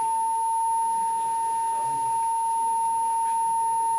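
Steady, high pure tone from a loudspeaker driven by a function generator, tuned to a glass beaker's natural frequency so the beaker resonates along with it.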